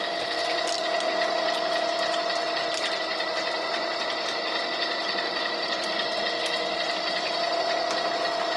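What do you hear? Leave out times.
Wheeler-Rex 6590 gear-driven pipe threading machine running at slow speed while its die head threads pipe, a steady mechanical hum with a constant whine from the gear drive.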